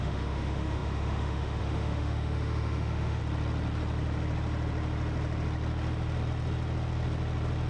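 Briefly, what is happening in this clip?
UTB Universal U445 DT 4x4 tractor's four-cylinder diesel engine running steadily under load while rotary tilling, heard from inside the cab.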